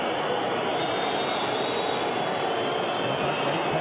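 Football stadium crowd noise, a loud steady din from the stands, with shrill whistling held over it as the penalty is about to be taken.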